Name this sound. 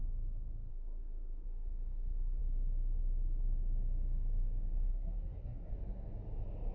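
car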